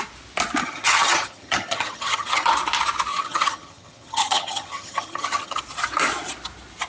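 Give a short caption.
Paper rustling and crinkling in short, irregular bursts as a paper-cone egg-drop capsule with plastic drinking straws through it is handled, pulled apart and unfolded.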